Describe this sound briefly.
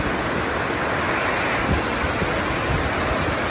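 Heavy rain from an incoming typhoon falling in a steady, dense downpour, with the wind gusting through it.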